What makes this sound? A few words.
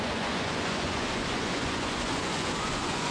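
waterfall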